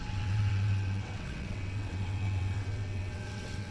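Corded electric hair clippers buzzing steadily as they cut through long hair at the back of a head.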